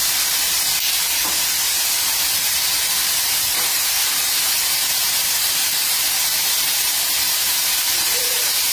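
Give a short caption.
A pan of prawns frying on a gas hob, sizzling with a steady even hiss.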